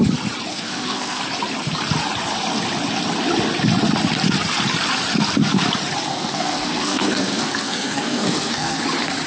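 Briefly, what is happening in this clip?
Water splashing steadily from a spout into a garden fish pond, a constant running hiss.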